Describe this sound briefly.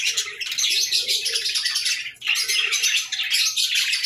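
Budgerigars chattering and warbling nonstop, a dense overlapping stream of high chirps and squawks from several birds.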